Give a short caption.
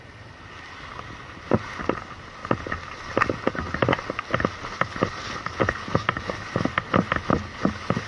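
Footsteps of someone hurrying across a grass field while carrying a handheld camera.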